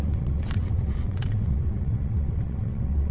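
Low steady rumble inside a Volkswagen car's cabin as it stands at a red light with the engine idling. A few short, sharp clicks come in the first second and a half.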